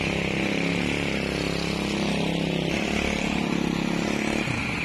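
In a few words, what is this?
motorcycle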